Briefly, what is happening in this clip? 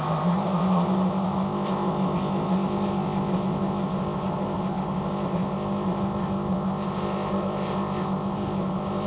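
Blade 350 QX3 quadcopter's motors and propellers buzzing steadily in flight, heard through the GoPro mounted on the drone.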